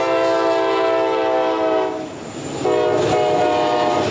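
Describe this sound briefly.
Norfolk Southern diesel locomotive's multi-chime air horn sounding three long blasts as the train passes close by; the last blast is slightly lower in pitch as the lead locomotive goes past.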